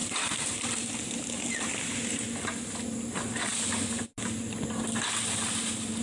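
Long-pole oil palm harvesting sickle working in the crown of a tall palm: short bursts of rustling and scraping as it cuts at the fronds and bunch, over a steady low hum. The sound cuts out completely twice for a split second.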